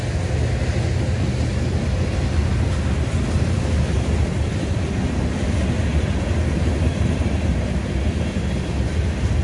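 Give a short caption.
Freight train's cars rolling past close by.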